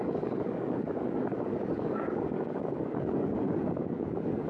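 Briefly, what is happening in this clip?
Britânia Turbo B400 40 cm electric fan running at its lowest speed: a steady rush of air from the blades, buffeting a microphone held close in the airflow.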